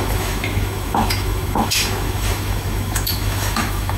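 Knife cutting cooked chicken breast on a chopping board: a handful of faint, light taps spread unevenly over the few seconds, with near silence between them.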